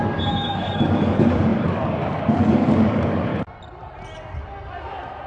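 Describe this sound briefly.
Indoor volleyball rally: the ball is struck hard at the net amid voices and crowd noise in a large hall.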